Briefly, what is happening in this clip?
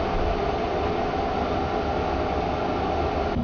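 Steady mechanical rumble with a faint hum, like an appliance or ventilation fan running.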